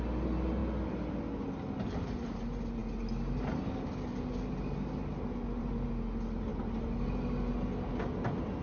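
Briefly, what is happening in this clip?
Garbage truck at work.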